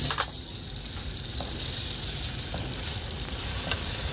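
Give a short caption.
Batter-coated banana fritters sizzling steadily in hot oil in a frying pan.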